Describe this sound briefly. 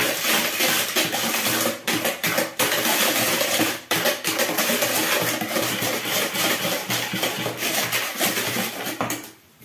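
Hand wire whisk beating pancake batter in a plastic bowl.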